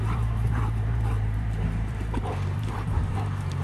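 Cane corsi running and scrabbling after a laser dot on bare dirt, paw falls thudding, with a few short high yips or whines. A steady low hum runs underneath.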